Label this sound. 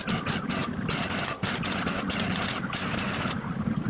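MIG welder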